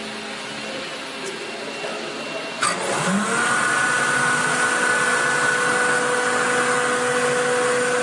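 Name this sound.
blower fan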